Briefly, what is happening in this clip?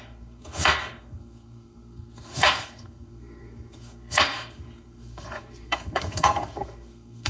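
Kitchen knife slicing through a peeled potato and striking a wooden cutting board.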